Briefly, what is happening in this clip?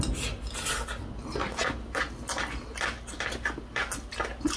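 A person chewing and crunching stir-fried pork cartilage.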